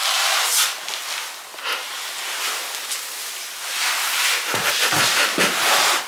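Rustling of a padded jacket and soft bumps against a wooden floor as a man gets down and lies flat, the bumps clustered near the end.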